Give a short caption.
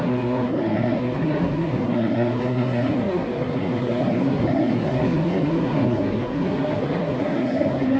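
Mercedes-Benz Citaro Facelift city bus's OM 457 hLA straight-six diesel idling with a steady hum.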